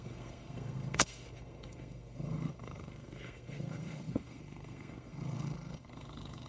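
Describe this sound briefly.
Brown tabby cat purring steadily.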